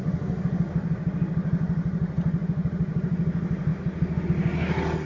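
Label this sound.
motorcycle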